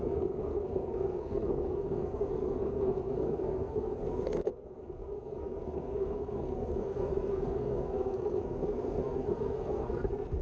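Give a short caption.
Steady wind rush and tyre-on-asphalt road noise from a road bike riding at about 35 km/h, picked up by the bike-mounted action camera's microphone.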